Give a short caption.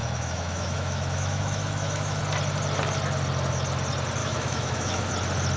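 A vehicle engine idling steadily.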